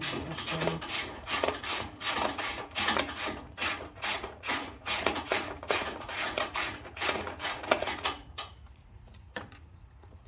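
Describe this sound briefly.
Socket ratchet clicking in quick runs as 8 mm nuts are backed off a generator's air cleaner cover.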